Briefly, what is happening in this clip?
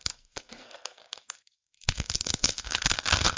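Brittle, dried black soap pieces crushed and crumbled in the hands: dense crackling crunches.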